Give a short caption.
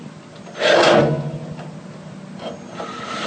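Handling noise from tools and parts.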